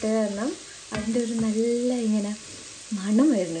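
Sliced onions and ground spices sizzling as they fry in a cast-iron pot, stirred with a wooden spoon, with a couple of sharp knocks of the spoon on the pot. Over it, louder, a voice holds long, gliding sung notes without words.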